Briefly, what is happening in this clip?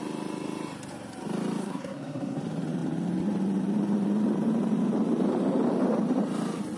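A motor vehicle engine running.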